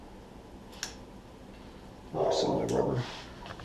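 A brief low, indistinct mutter or grunt from the man, with small clicks of parts being handled on the bike frame: one sharp click about a second in and a few more near the end.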